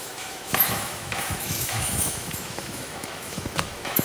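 A run of soft, irregular knocks and rustles starting about three-quarters of a second in, with a sharper click near the end.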